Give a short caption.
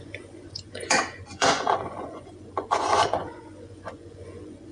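Porcelain cups knocking and clinking against a stainless steel pot and each other as they are set into it one by one, several separate clinks.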